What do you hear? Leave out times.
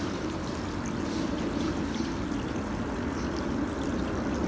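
A small, shallow rocky mountain stream trickling and gurgling steadily, over a steady low rumble.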